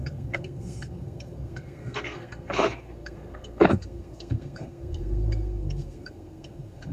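Car turn-signal indicator ticking steadily, about two to three clicks a second, over the low rumble of the car's engine. A brief sound sliding down in pitch comes a little past halfway, and the engine swells as the car pulls off about five seconds in.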